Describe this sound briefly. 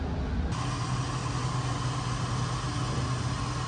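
Steady low rumble inside a stationary train carriage.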